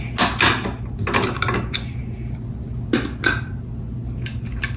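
Sharp metallic clicks and clinks of VZ58 rifle parts being handled: two clicks about half a second in, a quick cluster around a second and a half, two more around three seconds, then a few faint ticks near the end.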